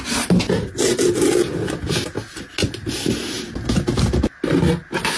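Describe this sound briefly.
Hands working a corrugated cardboard box: the cardboard rubs and scrapes as the flaps are folded, and packing tape is pulled from its roll and smoothed onto the box. Irregular short taps and clicks come through the whole time.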